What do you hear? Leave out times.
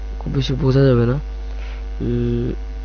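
Steady low electrical mains hum on the recording.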